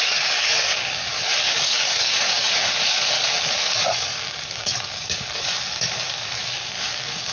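Masala paste of onion, garlic, ginger and green chilli with ground cumin, coriander and chilli sizzling in oil in a metal kadai while a metal spatula stirs and scrapes through it. The sizzle eases off about halfway through, and a few sharp taps of the spatula on the pan follow.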